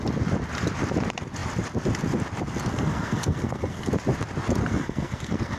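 Wind buffeting a phone's microphone while cycling: a dense low rumble with many small knocks and rattles mixed in.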